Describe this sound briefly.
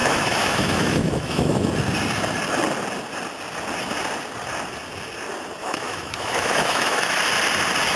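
Wind rushing over the microphone of a skier's camera on a fast descent, mixed with the scrape of skis on hard-packed snow.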